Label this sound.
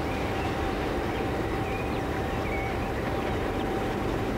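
bird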